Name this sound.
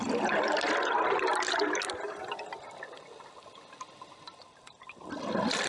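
water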